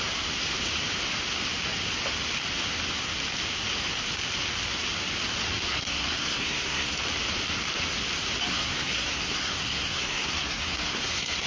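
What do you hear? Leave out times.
Steady background hiss with faint scattered ticks.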